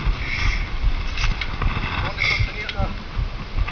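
Uneven low rumble with scattered soft knocks: handling noise picked up by a GoPro in its housing while the bikes stand or are pushed on the trail.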